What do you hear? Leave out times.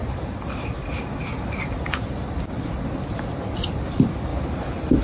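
Small hard objects handled on a desk.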